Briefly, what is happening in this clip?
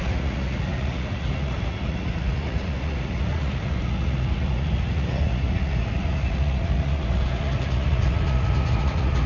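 Slow intermodal freight train of pocket wagons carrying lorry trailers rolling past, a steady low rumble of wheels on rails that grows louder.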